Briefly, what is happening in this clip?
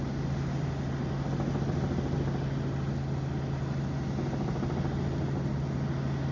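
Helicopter in flight: a steady engine and rotor drone with a strong low hum that does not change.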